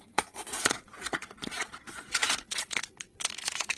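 Cardboard blind box being pried open by hand, then the wrapper inside torn and crinkled: a busy run of rustles, small snaps and tearing.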